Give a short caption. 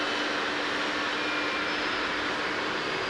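Boeing 777-300ER's twin GE90-115B turbofans at takeoff thrust during the takeoff roll: a loud, steady jet roar with a high whine slowly falling in pitch.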